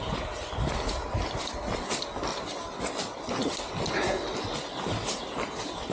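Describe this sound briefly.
Footsteps on a dirt forest trail: irregular soft steps and light knocks, with occasional bumps from the camera being handled.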